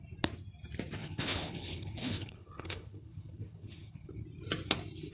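Handling noise: a few short rustles and a few sharp clicks, with the loudest click near the end.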